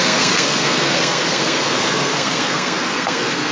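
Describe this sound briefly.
Steady outdoor background hiss, with two or three faint, short clicks.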